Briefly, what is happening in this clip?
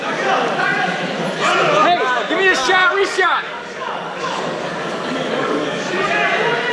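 Voices of coaches and spectators shouting and talking in a large, echoing gym during a wrestling bout.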